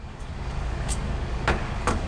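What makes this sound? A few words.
spray can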